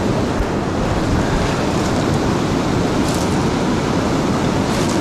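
Steady rush of river water flowing over a rocky riffle.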